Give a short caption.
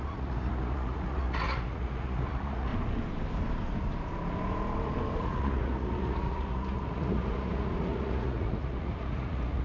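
Wind rumbling on a bicycle-mounted action camera's microphone during a ride, with street traffic passing.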